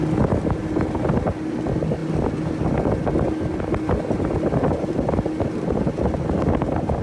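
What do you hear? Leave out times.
25 hp Johnson outboard motor running steadily, pushing a small aluminium jon boat along at speed, with a steady low drone.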